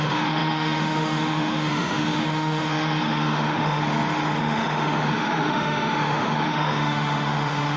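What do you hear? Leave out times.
Yamaha SuperJet stand-up jet ski's two-stroke engine running under way, with water rushing under the hull.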